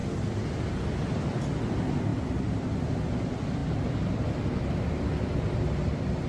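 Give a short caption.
Running machinery of a rotary biochar production line: a loud, steady noise with a low hum underneath, without letting up.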